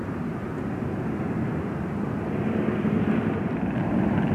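Steady rumble of freeway traffic on nearby Interstate 10, growing a little louder in the second half.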